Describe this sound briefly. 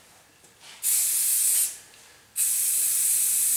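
Aerosol spray can of flat grey primer hissing in five bursts.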